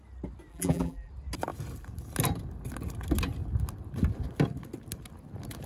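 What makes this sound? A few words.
firewood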